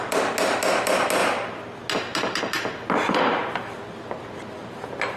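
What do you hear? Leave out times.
Hammer blows on a screwdriver driven against the peened-over pivot washer of old steel slip-joint pliers, metal-on-metal knocks meant to pry the washer up so the pivot pin comes apart. The blows are irregular.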